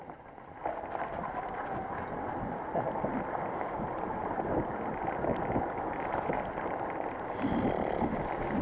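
Mountain bike ridden fast down a wet, leaf-covered dirt trail: a steady rush of tyres on the ground and wind on the microphone, with many small clicks and rattles. The noise grows louder about a second in.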